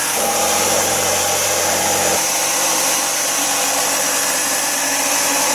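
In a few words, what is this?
jigsaw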